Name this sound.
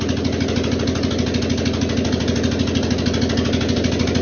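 car engine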